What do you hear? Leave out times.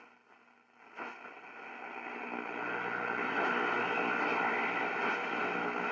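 Zenith Royal 1000 Transoceanic transistor shortwave radio playing through its speaker: static with a few short crackles.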